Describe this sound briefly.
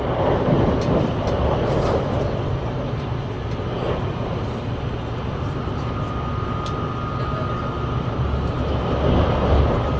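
Passenger train running.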